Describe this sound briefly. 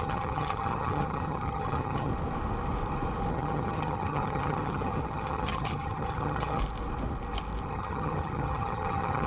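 Steady wind rush on the microphone of a camera riding along on a bicycle, mixed with tyre rumble on pavement and occasional light clicks.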